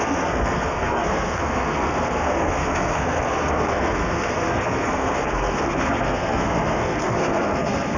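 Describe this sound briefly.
Pool water splashing and churning as front-crawl swimmers stroke past close to the water surface: a steady rush of sloshing water with a few sharper splashes.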